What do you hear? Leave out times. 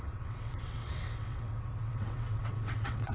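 Pause in a man's speech.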